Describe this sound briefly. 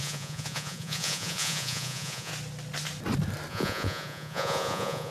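A bowhunter breathing hard and excitedly close to the microphone just after the shot, with rustles and a few low thumps from handling the camera, over a steady low hum.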